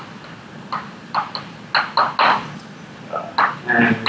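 Chalk writing on a blackboard: an irregular run of faint, short taps and scratches as the chalk strikes and drags across the board.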